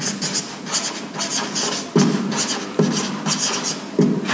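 Marker pen writing on a whiteboard in quick short strokes, with a few sudden louder strokes about two, three and four seconds in.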